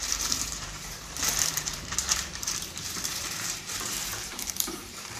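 Water splashing and sloshing in irregular surges as fish are tipped from a plastic bag into an aquarium tank, over a steady low electrical hum.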